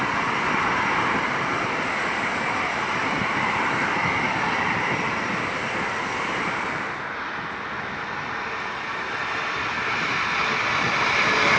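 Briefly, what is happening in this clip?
Boeing 767-300's Rolls-Royce RB211 jet engines at takeoff thrust: a loud roar with a high whine that fades as the aircraft rolls away down the runway.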